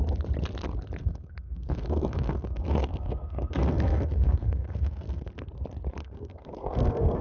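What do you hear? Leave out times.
Bag-wrapped camera moving through pool water, in and out of the surface: a steady muffled low rumble of water and handling noise, with many small crackles of the bag rubbing against the microphone.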